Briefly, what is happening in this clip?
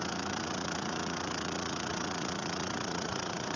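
A narrow motorboat's engine running steadily at speed, over a constant hiss of water rushing past the hull.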